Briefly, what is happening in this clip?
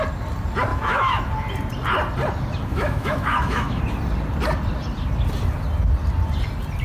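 Rose-ringed parakeets calling.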